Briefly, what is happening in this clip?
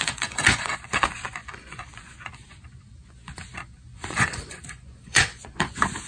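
Plastic DVD cases being handled: irregular bursts of clicking, snapping and rustling, with several sharp clicks among them and silent gaps between.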